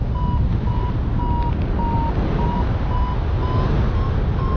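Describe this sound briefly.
Paragliding variometer beeping in quick succession, its pitch slowly rising and falling with the strength of the lift, which signals the glider climbing in a thermal.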